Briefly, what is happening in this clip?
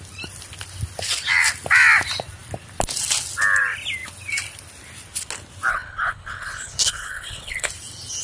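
Scattered sharp clicks and scrapes of a knife cutting through a watermelon's rind and the top being lifted off.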